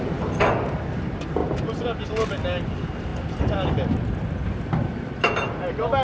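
Boat engine running steadily in the background under faint, indistinct voices, with two sharp knocks, one about half a second in and one near the end.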